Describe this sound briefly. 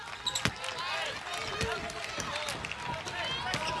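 Basketball court sounds in a near-empty arena: the ball strikes the rim and bounces on the hardwood.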